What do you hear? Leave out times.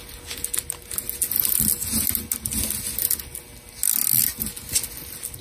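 Woven exhaust heat wrap rubbing against nitrile gloves as it is wound around a stainless turbo manifold: low rustling and scraping.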